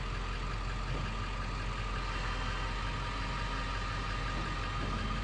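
A vehicle engine running steadily at an even speed, with a constant low rumble.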